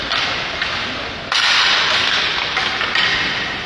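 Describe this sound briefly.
Sharp knocks of hockey play on the rink, about five spread irregularly, each ringing out in the arena's echo.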